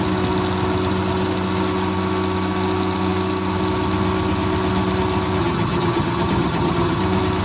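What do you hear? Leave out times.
Metal lathe running steadily at about 510 rpm, spinning a small 80 mm four-jaw chuck held piggyback in the main chuck: a steady motor and drive hum with a high whine.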